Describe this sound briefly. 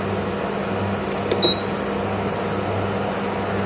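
Induction cooktop humming steadily with its cooling fan running while a pot of tamarind water heats toward the boil.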